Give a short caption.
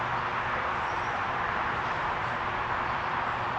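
Steady outdoor background noise, an even hiss with a faint low hum.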